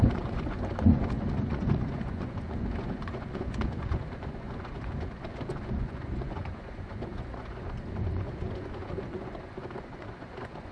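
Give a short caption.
Steady rain falling, with rolling thunder rumbling.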